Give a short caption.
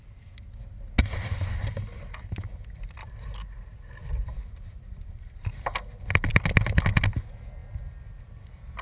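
Handling noise on a camera mounted on a model airplane's fuselage: hands grabbing and rubbing the airframe, with irregular knocks and bumps over a low wind rumble on the microphone.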